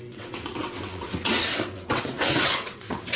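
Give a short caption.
Cardboard shipping case being pulled open and the sealed boxes inside handled and set down: irregular rustling, scraping and knocks of cardboard.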